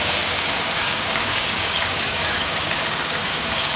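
Kvaerner Fjellstrand Flying Cat 40 high-speed catamaran ferry under way: a steady rushing hiss of water and engine noise, with a faint, steady high whine.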